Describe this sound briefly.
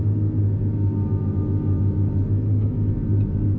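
Tigercat 620 skidder's diesel engine running at a steady pitch with a constant low drone as the machine works its front blade along a dirt haul road.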